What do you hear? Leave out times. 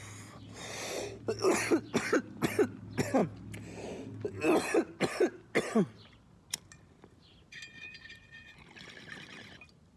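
A man coughing in a hard run of about eight coughs, from a hit of cannabis smoke off a glass bong. A soft breathy rush comes just before the coughs.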